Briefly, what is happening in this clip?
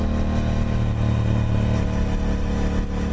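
Triumph Speed Twin 1200's parallel-twin engine through its stock exhaust, heard from on the moving bike.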